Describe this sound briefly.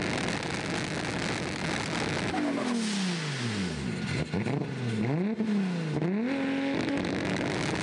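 Toyota Supra Mk4 (A80) inline-six engine being revved while the car stands still. Its pitch climbs, holds briefly and falls back to idle several times.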